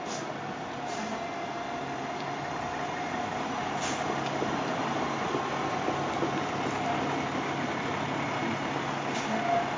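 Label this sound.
fire engine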